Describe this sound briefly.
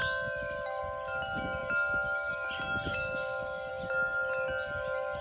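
Wind chimes ringing: several overlapping, long-sustained tones.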